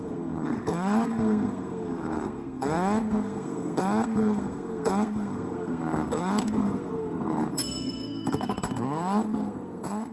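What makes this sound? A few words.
car engine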